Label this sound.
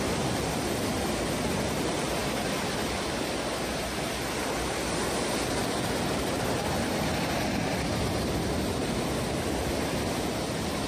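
ocean waves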